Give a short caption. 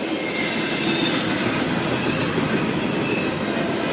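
Empty freight flatcars rolling past on the rails: a steady rumble and rattle of steel wheels on track, with faint high squealing from the wheels.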